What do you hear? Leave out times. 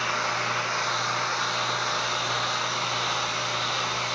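3M 6-inch random orbital air sander running steadily while sanding a solid surface countertop: a continuous air hiss and pad scrubbing over a steady hum.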